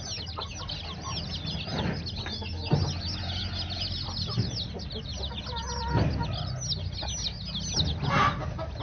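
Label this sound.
chick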